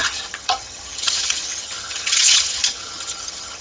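Clear plastic packet crinkling in the hands in a handful of short, separate rustles, the loudest a little past halfway.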